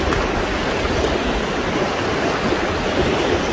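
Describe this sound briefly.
Small waves breaking and washing up a sandy beach: a steady rush of surf.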